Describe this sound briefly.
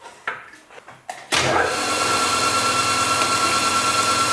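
Scattered clicks and knocks as the V-belt and pulley guard of a Myford lathe are handled.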